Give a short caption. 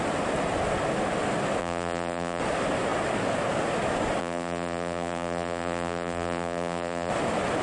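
River water rushing steadily over a shallow riffle, a continuous, even rush with no breaks.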